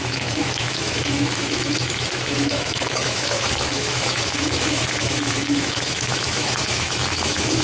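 Freshly added sliced onions sizzling and crackling in hot mustard oil and ghee in a kadhai, with one sharper click a little over two and a half seconds in.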